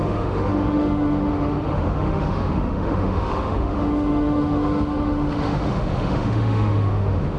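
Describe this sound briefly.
Car engine and tyre noise heard from inside the cabin while driving, a steady low drone.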